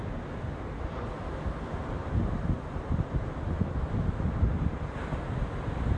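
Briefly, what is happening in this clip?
Ocean surf washing onto a sandy beach, a continuous rushing noise, with wind buffeting the microphone in low, uneven gusts.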